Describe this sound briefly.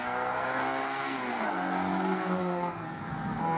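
Autobianchi A112 Abarth's four-cylinder engine racing uphill, revs climbing and dropping again and again through the gear changes.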